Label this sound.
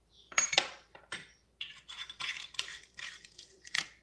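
kitchen utensils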